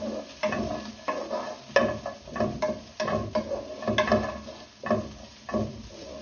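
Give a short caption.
Spatula stirring food in a stone-coated frying pan over a gas flame: irregular scrapes and light knocks against the pan over a steady frying sizzle.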